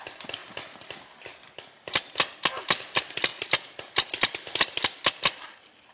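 Paintball markers firing: sharp pops, fainter and scattered at first, then a rapid volley of loud shots, several a second, from about two seconds in until near the end.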